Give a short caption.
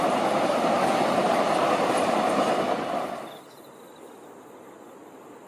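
Train running past on the track, its wheels and cars rumbling on the rails.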